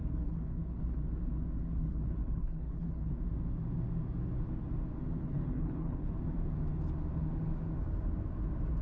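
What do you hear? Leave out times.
Mazda Roadster (ND MX-5) on the move: steady engine and road noise heard from inside the car.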